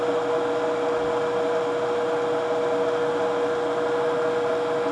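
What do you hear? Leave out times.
Steady electrical or fan hum of bench equipment, with a constant mid-pitched whine over a soft hiss.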